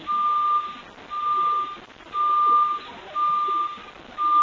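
A truck's reversing alarm: a single-pitch beep repeating about once a second, each beep lasting most of a second, five beeps in all, faint and at a distance.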